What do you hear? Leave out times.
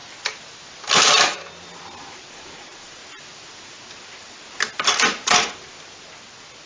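Hamann Automat V electromechanical calculator cycling under its motor.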